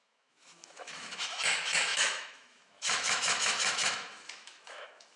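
Airsoft electric rifle firing rapid full-auto bursts: a short rattle about one and a half seconds in, then a longer, evenly paced rattle lasting about a second from three seconds in, followed by fainter scattered clicks.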